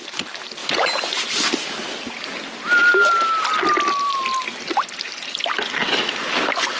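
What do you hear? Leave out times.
Axe striking and breaking the ice on a frozen water trough: a long series of sharp chops and cracks, with ice chunks clattering and water sloshing as the ice gives way. Three short falling whistle-like tones ring out between the blows.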